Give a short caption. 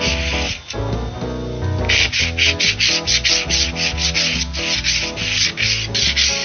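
White pastel pencil scratching across textured pastel paper in quick, rapid sketching strokes, stopping briefly a few times between bursts of drawing.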